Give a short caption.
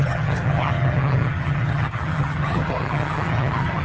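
Several small dogs yipping and whining in short wavering calls, with people talking in the background.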